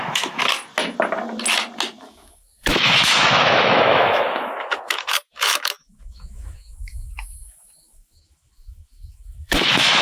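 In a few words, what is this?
rifle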